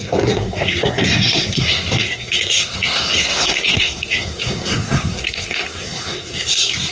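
Young tabby cat chewing and crunching pieces of a filled biscuit, a run of small irregular crunches and mouth clicks, with one sharp click about four seconds in.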